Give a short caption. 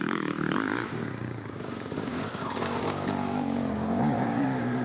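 Enduro dirt bikes racing past one after another on a forest dirt track, their engines revving up and down in pitch through the corners and gear changes.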